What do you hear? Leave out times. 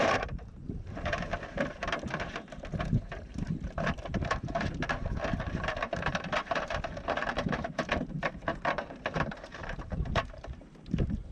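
Wind on the microphone and boat-deck noise, with irregular clicks and patters as a wet cast net is shaken out over a bucket and its weights and line are handled.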